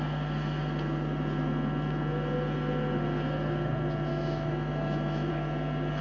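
Steady low electrical hum, even in level throughout, with no ball strikes or voices over it.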